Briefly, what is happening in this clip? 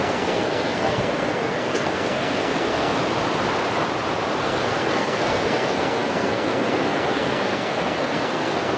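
Swollen, fast-flowing river rushing and churning over the bank, a steady noise of turbulent water.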